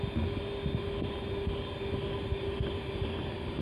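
Electric hand mixer running steadily with a steady hum, its beaters working flour into cake batter in a stainless steel bowl, with scattered short knocks of the beaters against the bowl.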